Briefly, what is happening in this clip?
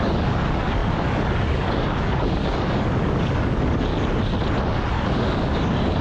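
A vehicle running steadily, with a loud, even rushing noise and no breaks or changes.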